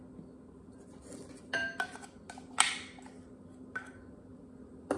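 A spatula scraping and tapping inside a glass measuring cup, emptying powdered sugar into a bowl: a handful of short clinks and knocks of glass, the loudest about three seconds in and near the end.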